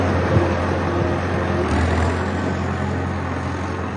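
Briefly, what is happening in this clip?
John Deere tractor's diesel engine running steadily, with a thin whine that climbs slowly in pitch.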